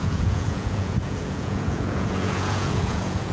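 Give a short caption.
Wind buffeting the microphone of a camera carried on a moving bicycle: a steady low rumble.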